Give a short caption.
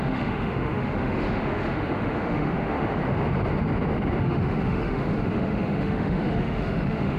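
Inside an R160 subway car running through a tunnel.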